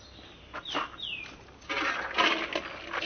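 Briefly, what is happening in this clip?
Small birds chirping in short downward-sliding calls.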